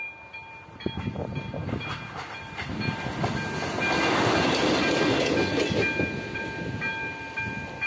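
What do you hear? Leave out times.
Level-crossing warning bell ringing in a steady, evenly repeating pattern.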